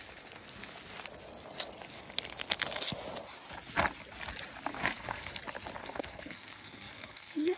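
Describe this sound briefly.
Food sizzling over a charcoal grill.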